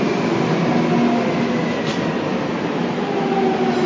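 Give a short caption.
Madrid Metro Series 3400 electric train's traction motors whining, rising in pitch as it accelerates out of the station.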